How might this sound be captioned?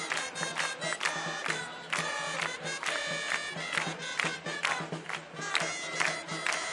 gralles no volem ser una regio d espanya
una, ser, espanya, regio, no, gralles, d, volem